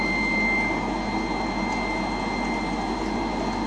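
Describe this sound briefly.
Aquarium equipment running: a steady mechanical hum and rush with a constant high-pitched whine.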